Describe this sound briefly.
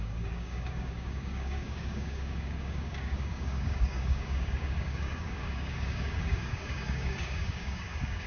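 JCB backhoe loader's diesel engine working under load as it pushes soil with its front bucket.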